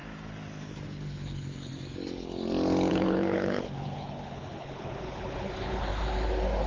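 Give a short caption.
Road traffic passing close by, cars and a van one after another over a steady background hum.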